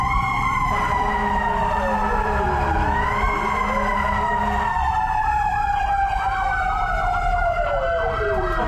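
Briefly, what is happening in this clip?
Fire truck sirens wailing together, heard from inside the cab.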